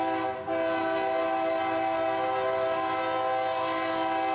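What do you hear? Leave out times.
Multi-note air horn of Ferromex GE ES44AC locomotive 4672, a horn taken from a series-45 locomotive.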